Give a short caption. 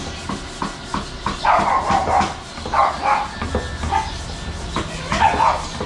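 A dog barking in short, irregular bursts.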